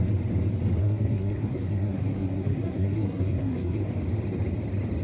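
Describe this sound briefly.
Steady rumble of rail bikes' steel wheels rolling along a railway track.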